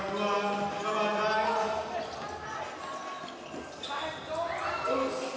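Basketball bouncing on a hardwood court during play, with voices of players and spectators calling out in the gym.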